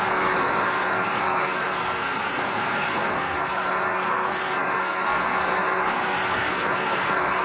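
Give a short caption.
Quad City Challenger II ultralight's engine and propeller droning steadily in level cruise, mixed with wind rushing over the wing-mounted camera, and a thin high whine.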